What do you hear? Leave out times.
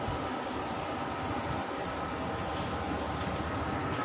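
Batter-coated octopus pieces deep-frying in hot oil in a steel wok over a gas burner: a steady sizzle and rumble, with a few faint clicks.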